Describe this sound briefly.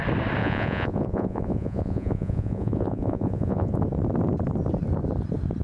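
Steady low rumble of wind on the microphone over a distant twin-engine jet airliner taxiing. Bursts of radio voice chatter switch on and off abruptly over it.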